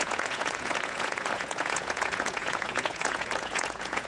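Large crowd applauding: dense, sustained clapping from many hands.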